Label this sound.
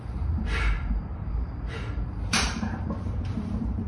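breathing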